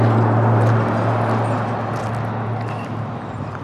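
Traffic noise from a busy road: a passing vehicle, loud at first and fading steadily as it moves away. Its low engine hum dies out about three seconds in.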